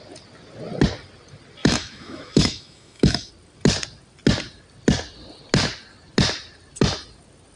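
Knife chopping on a wooden cutting board: about a dozen sharp, even strokes, roughly three every two seconds.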